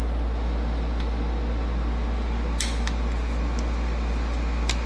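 Steady low machine hum, with a few light clicks as plastic trim tools are handled in a tool-chest drawer: two close together about three seconds in and one near the end.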